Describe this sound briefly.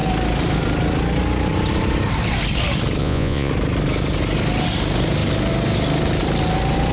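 A 9-horsepower rental go-kart engine running hard through laps. Its pitch climbs along each straight.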